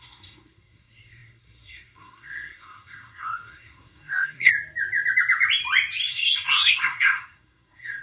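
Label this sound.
white-rumped shama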